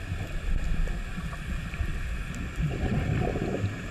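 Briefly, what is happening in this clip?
Scuba regulator breathing underwater: five short hissing inhales through the regulator, with low bubbling rumbles of exhaled air between them.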